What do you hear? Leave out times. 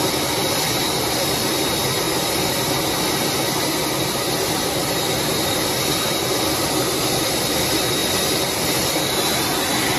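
Fighter jet cockpit noise in flight: the engine and rushing air make a steady, unchanging noise, with a faint high whine.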